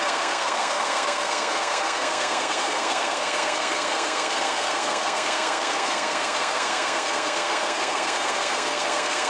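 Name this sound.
tractor engine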